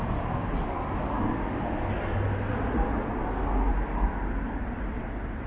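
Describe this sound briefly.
City street traffic.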